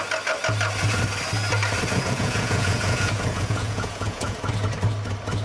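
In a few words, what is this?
car engine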